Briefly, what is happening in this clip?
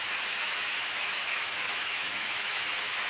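Audience applauding, a steady round of clapping.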